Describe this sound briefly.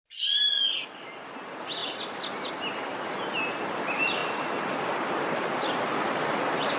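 Small birds chirping over a steady rush of falling water that slowly grows louder. The sound starts after a short dead-silent gap.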